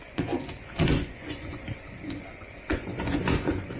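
A few sharp clicks from hand-tool work on an aluminium-edged plywood case: one about a second in and two more near the end. A cricket's steady high trill runs underneath.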